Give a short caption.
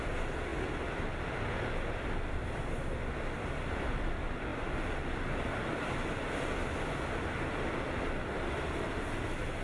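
Typhoon eyewall wind and driving rain: a loud, steady rush that swells slightly in gusts, with the wind buffeting the microphone.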